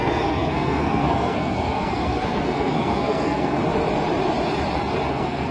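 Two pickup trucks' engines running at full throttle under heavy load as they pull against each other, with tyres spinning on loose gravel. The sound is a loud, steady, noisy drone with no breaks.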